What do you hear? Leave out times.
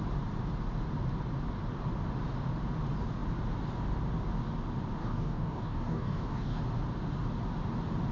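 Steady road and tyre rumble with a low engine hum, heard inside the cabin of a petrol Opel Corsa driving through a road tunnel.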